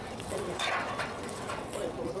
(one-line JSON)
{"title": "Buda Castle", "date": "2010-10-29 17:51:00", "description": "Impressions of autumn tourism in Budapest. From the chestnut vendour via a guided tour in spanish to the hungarian folk singer under the colonnades.", "latitude": "47.50", "longitude": "19.03", "altitude": "169", "timezone": "Europe/Budapest"}